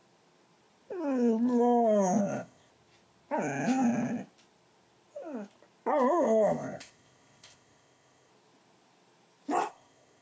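Dog grumbling in protest: four drawn-out moaning vocalizations whose pitch bends up and down, one of them brief, from a dog frustrated at being kept off the bed. A single short sharp sound comes near the end.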